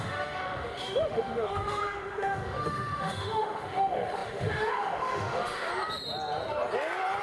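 Basketball game on a hardwood court: the ball bouncing on the floor and sneakers squeaking in many short, rising-and-falling squeals, one long squeal near the end, over a steady murmur of crowd voices.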